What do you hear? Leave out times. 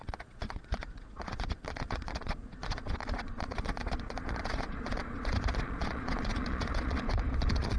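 Mountain bike rolling over a packed dirt track, its tyres crunching on grit and the bike clicking and rattling rapidly.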